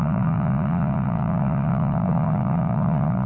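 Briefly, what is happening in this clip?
Steady electrical hum of aquarium equipment.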